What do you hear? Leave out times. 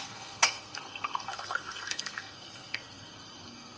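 Tap water running into a drinking glass and being poured into a steel pot of sugar, adding water for a sugar syrup.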